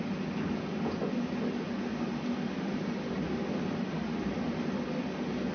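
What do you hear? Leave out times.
Cabin running noise of an airport people mover (Pearson's LINK Train) cruising along its elevated guideway. It is a steady hum and rumble that holds even throughout.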